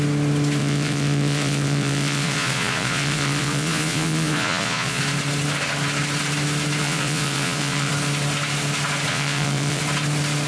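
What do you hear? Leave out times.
Picursa tractor-mounted shredder with side feeder shredding pruned lemon branches.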